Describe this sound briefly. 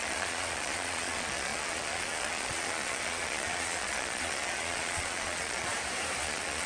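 A steady, even rushing noise with no breaks or distinct strokes, like falling rain or flowing water.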